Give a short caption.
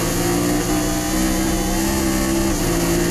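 Chevrolet Nova race car's V8 engine running hard under acceleration, heard from inside the cockpit as a steady humming drone.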